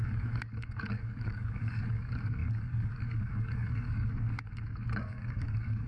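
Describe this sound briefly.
Mountain bike rolling fast over a forest trail: a steady low rumble of tyres on dirt and wind on the action-camera microphone, with scattered sharp clicks and rattles of the bike over bumps.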